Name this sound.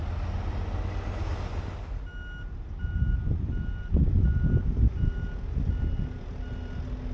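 backup alarm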